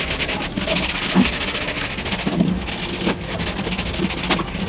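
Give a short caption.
Tap water running steadily onto plastic chick drinkers and feeders as they are rinsed by hand.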